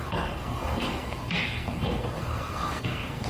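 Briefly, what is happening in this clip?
Handling noise of a ceiling fan's motor housing being hung on its ceiling mounting bracket while its lead wires are fed past: irregular clicks, light knocks and rustles of hard plastic and metal parts.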